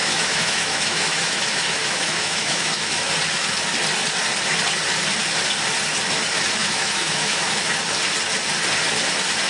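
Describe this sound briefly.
Bathtub filling from its faucet: water running steadily from the tap into the tub.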